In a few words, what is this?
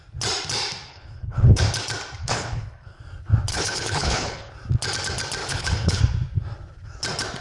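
paintball marker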